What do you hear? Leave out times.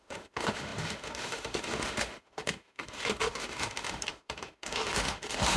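Small plastic wiring-harness connectors being worked loose and unplugged inside a VCR chassis: irregular clicks and rustling of wires against the plastic frame.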